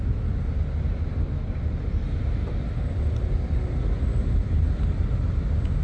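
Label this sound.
background rumble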